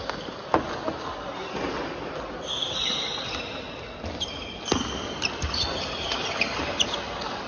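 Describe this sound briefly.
Table tennis balls being hit with rackets and bouncing on the tables, heard as irregular sharp clicks over a background of voices and hall noise.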